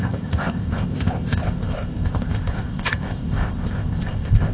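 Spinning fishing reel giving a run of light, irregular ticking clicks, several a second, as the rod and line are worked, over a steady low rumble.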